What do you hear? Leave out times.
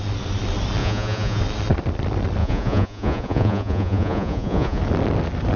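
Motors and propellers of a 787 mm X8 coaxial multirotor drone whining steadily in flight, the pitch wavering as the motors change speed.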